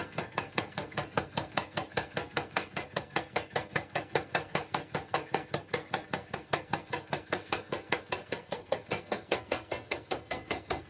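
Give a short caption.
Flywheel-driven mechanical power hammer pounding a steel sickle blade held in tongs on its die.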